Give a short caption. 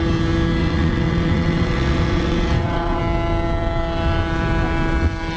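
Yamaha RX King's single-cylinder two-stroke engine running at steady high revs under way, with wind rushing over the microphone.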